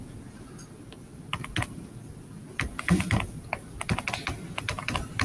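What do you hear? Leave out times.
Stylus pen tapping and clicking on a tablet screen during handwriting: a string of light, irregular clicks.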